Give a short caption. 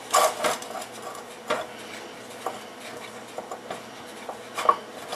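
Metal muffin tin being handled, giving light, irregular clinks and taps as biscuit dough is pressed into one of its cups.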